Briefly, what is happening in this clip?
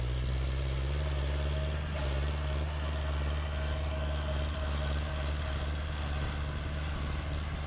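Kubota L5018 tractor's diesel engine running steadily under load, pulling a rotary tiller through dry soil.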